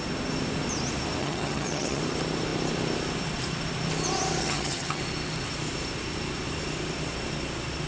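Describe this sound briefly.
Steady outdoor background noise with a low rumble and a steady high thin whine, broken by a few sharp clicks and some brief faint chirps.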